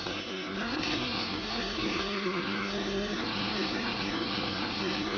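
Steady electrical hum, with a few faint clicks about a second and two seconds in.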